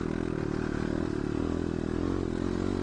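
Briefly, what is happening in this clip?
Dirt bike engine running under way.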